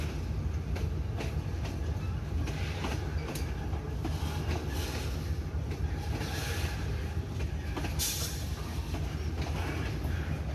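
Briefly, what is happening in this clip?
Loaded railway tank wagons of a freight train rolling slowly past close by: a steady low rumble of wheels on rail, broken by frequent clanks and clicks.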